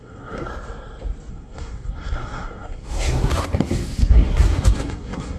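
Footsteps and the handling noise of a phone being carried and gripped, with rubbing and rustling on the microphone loudest from about three to five seconds in.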